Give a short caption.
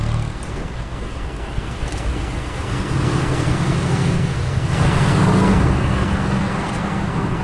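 Cars driving past in slow street traffic, one after another, their engines running at low revs.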